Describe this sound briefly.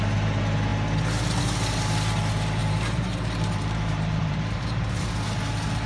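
Kioti NX-series tractor's diesel engine running steadily under load as it pulls a box scraper, growing gradually fainter as the tractor moves away.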